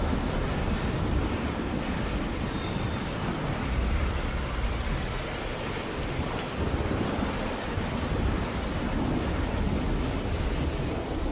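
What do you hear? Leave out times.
Steady heavy rain hissing down.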